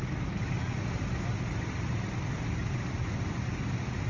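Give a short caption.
ATV engine running steadily, a low drone with an even rush of noise over it.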